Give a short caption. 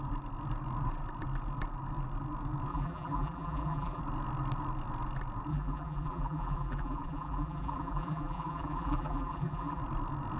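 Steady rumble and wind noise from a road bicycle riding fast on asphalt, heard through the bike-mounted camera's microphone, with scattered faint clicks.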